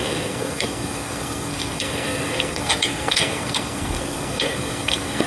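Pocketknife blade cutting small grooves into a linden twig to divide the carved owl's tail feathers: faint, irregular clicks and ticks, about a dozen.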